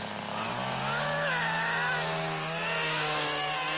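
A chainsaw engine running, its pitch rising over the first second and then holding steady at high revs, with a wavering higher sound over it for a couple of seconds.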